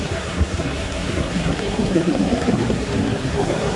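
Wind buffeting the microphone on an open beach: a steady low rumble, with the wash of surf beneath it.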